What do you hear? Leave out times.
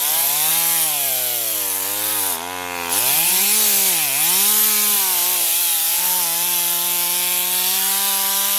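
Stihl top-handle two-stroke chainsaw revving up and down as the chain bites into a tree trunk.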